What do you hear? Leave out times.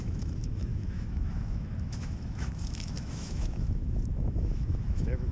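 Strong wind buffeting the microphone over the wash of ocean surf, with scattered crunches of wet beach pebbles.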